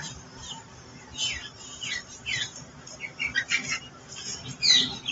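Young Cochin bantam chickens peeping: a scattering of short, faint chirps that fall in pitch, the loudest near the end.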